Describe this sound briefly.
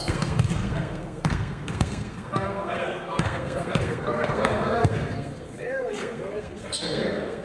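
Basketball dribbling and bouncing on a hardwood gym floor during a pickup game, a run of short, sharp thuds, mixed with the indistinct voices of players in a large gym.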